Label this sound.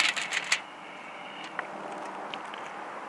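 aluminium foil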